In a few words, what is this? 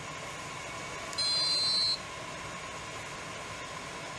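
laser buzzer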